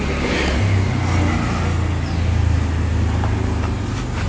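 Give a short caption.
Camera being handled and repositioned.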